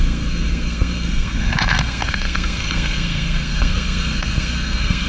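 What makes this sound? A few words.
snowmobile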